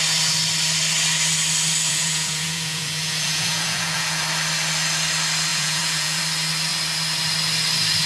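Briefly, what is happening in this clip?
Tormach 440 CNC mill spindle running at about 10,000 rpm while a small end mill cuts an aluminium block: a steady hum with fainter tones that come and go, over a hiss that rises and falls.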